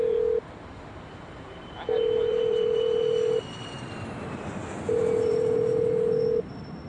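Telephone ringback tone of an outgoing call ringing on the line: a steady tone about a second and a half long with equally long pauses, sounding three times, over a constant background of street noise.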